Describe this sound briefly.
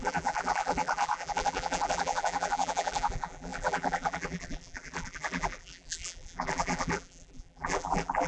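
Ballpoint pen scratching across paper in hatching strokes.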